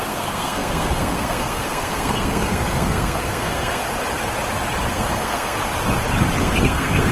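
Steady wind rumble on the microphone with the running noise of a vehicle moving along a road.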